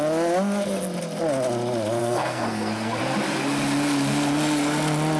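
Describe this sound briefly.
Rally cars' engines revving hard through a gravel corner, one car after another, the pitch climbing and dropping with each gear change and throttle lift, over the hiss of tyres and sprayed gravel.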